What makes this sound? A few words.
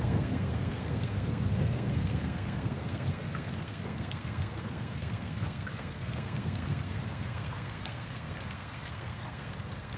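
rain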